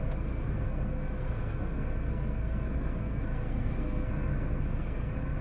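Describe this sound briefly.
Tractor engine running at a steady speed: a constant low drone with a steady higher tone above it.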